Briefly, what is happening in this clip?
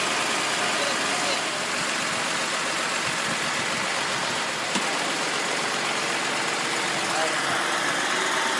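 Tow truck engine running steadily while its winch hauls an overturned car upright by a cable.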